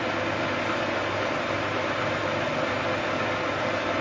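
Metalworking centre lathe running steadily with the spindle and chuck turning: an even mechanical hum with a few constant tones.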